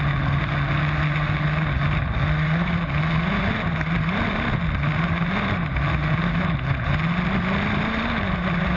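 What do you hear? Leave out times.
Small gasoline two-stroke engine of an HPI Baja 5B 1/5-scale RC buggy, heard close from a camera mounted on the car, revving up and down with the throttle as it is driven hard.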